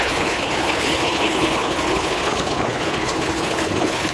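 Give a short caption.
Engine running steadily at idle while a grain auger runs and grain pours from a grain truck's chute into the auger hopper, a continuous mechanical drone with a steady hum. The level dips briefly a few times.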